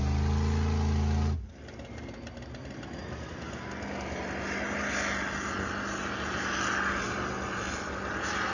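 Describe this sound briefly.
Mud truck engine revving hard, its pitch rising and falling over and over as it churns through a mud pit.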